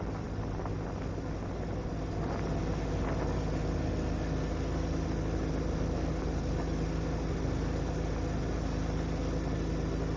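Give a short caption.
Small utility vehicle's engine running steadily under way, a constant low drone with a steady engine tone.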